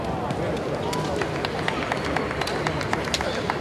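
Scattered sharp taps from a kendo bout, bamboo shinai knocking and bare feet on the wooden floor, over the murmur of a large hall.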